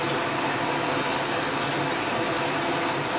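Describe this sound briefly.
Whirlpool Primo 1406 UM front-loading washing machine in its rinse cycle, the motor turning the drum while water and wet laundry slosh inside, steady throughout.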